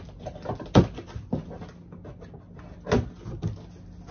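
Cardboard shipping box being opened: scissors slitting the packing tape, then the flaps pulled open, with irregular scrapes and knocks of cardboard. The loudest knocks come about a second in and about three seconds in.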